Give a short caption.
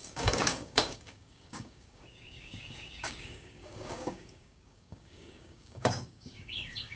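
Small birds chirping, with a few sharp knocks and clatters of work around a bench.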